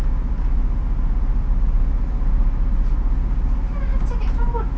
Quiet Train in Suffolk, UK
Another experiment with long recordings. This one is a local train ride in real time through sleepy Suffolk from Woodbridge to Saxmundham. There are voices, announcements and train sounds ending with passengers leaving the train and suitcases being trundled along the pavement in Saxmundham.
Recorded with a MixPre 6 II and two Sennheiser MKH 8020s in a rucksack.
8 February, ~14:00